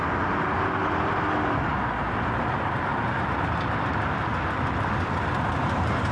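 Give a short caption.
Mercedes taxi approaching slowly and pulling up.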